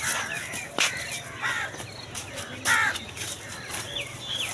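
Birds calling: many short falling chirps, with two louder calls about 1.5 and 3 seconds in. A single sharp click about a second in is the loudest sound.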